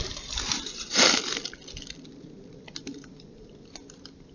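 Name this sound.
rustling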